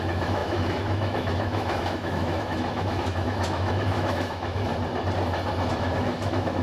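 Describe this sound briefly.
Loco-hauled passenger train running at speed, heard from the rear of the train: a steady rumble of wheels on the rails with a low hum and scattered wheel clicks.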